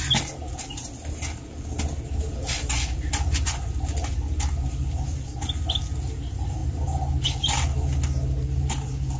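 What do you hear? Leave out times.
Young chicks pecking and scratching at crumbled feed and bedding: many small irregular ticks and rustles.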